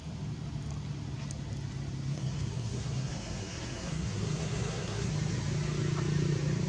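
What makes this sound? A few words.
vehicle engine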